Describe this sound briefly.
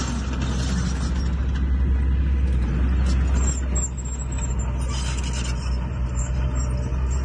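Heavy diesel earthmoving machinery running steadily: a low engine drone with scattered clanking.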